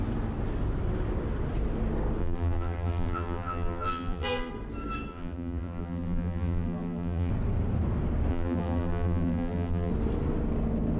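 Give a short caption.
Street traffic at a city junction: car and van engines running and passing, with people talking nearby.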